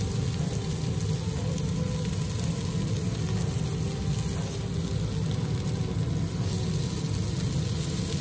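Chicken, peppers and onions sizzling steadily in a hot wok, over a constant low rumble from the stove.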